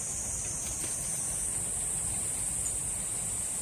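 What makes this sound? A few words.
insect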